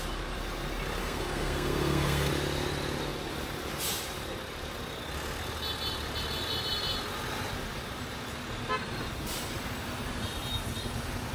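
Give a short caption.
Motor vehicle engine and road noise.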